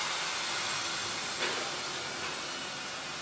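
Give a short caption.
Laser cutting machine cutting steel sheet: a steady hiss from the cutting head's assist-gas jet and the cut.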